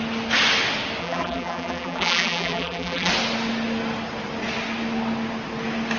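Inline roller hockey play on a rink floor: a few sharp swishing noises from skates and sticks, the first three about a second apart, over a steady hum.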